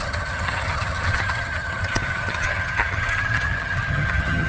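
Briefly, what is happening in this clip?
VW Passat B4 estate running and creeping forward at low speed.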